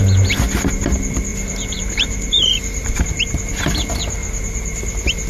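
Young chick peeping: a string of short, thin chirps about every half second, with a few light taps and rustles as it pecks at food offered on tweezers among wood shavings.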